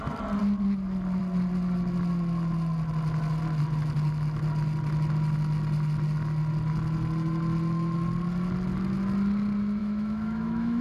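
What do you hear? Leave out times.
2003 Yamaha R1's 998 cc inline-four engine at speed, with wind rushing over the helmet-mounted microphone.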